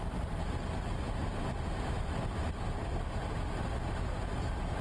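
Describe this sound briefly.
Steady engine and road noise inside the cabin of a moving car, heavy in the low rumble.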